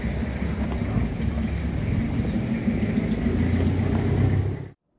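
A steady low rumble with a haze of background noise, cutting off abruptly near the end.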